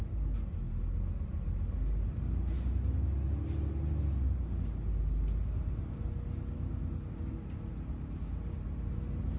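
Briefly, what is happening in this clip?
Cabin sound of an Alexander Dennis Enviro400 double-decker diesel bus under way.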